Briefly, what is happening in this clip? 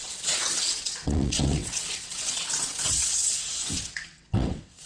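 Plastic mailer bag crinkling and rustling as body wash bottles are pulled out of it, with a few knocks of plastic bottles being set down on a table.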